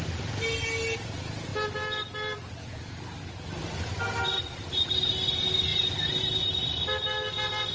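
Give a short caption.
Vehicle horns honking in road traffic: a short blast, a quick double beep.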